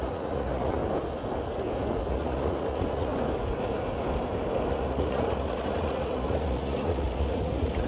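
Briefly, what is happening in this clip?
Motorcycle engine running steadily at road speed, with wind rushing over the microphone; the sound grows slightly louder as the bike speeds up.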